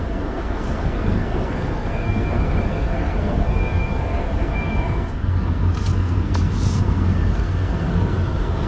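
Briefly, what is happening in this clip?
Low engine and tyre rumble heard inside a car's cabin as it drives slowly up the ramp and onto a ferry's car deck.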